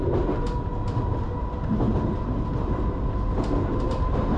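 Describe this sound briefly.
Island Line Class 484 electric train running at speed, with a steady two-note whine under irregular clicks and rattles of the wheels on the track.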